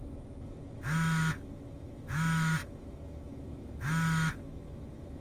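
Mobile phone buzzing three times on a desk with an incoming call, each buzz about half a second of steady low droning.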